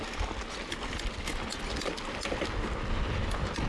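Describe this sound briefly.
Mountain bike being ridden over a dirt cross-country course, with sharp rattles and clicks from the bike and its tyres, and wind rushing over the microphone.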